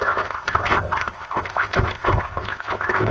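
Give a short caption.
Water rushing and splashing against the hull of a small sailing dinghy under way, a continuous wash full of small splashes, with a steady low rumble underneath.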